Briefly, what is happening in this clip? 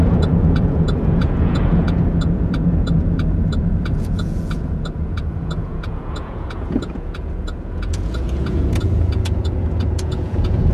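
Steady road and engine noise inside a moving car's cabin, easing off as the car slows.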